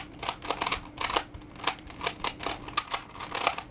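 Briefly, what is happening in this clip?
Plastic 3x3 Rubik's cube being turned fast during a timed speedsolve: its layers click and clack in quick, irregular runs with short pauses between them.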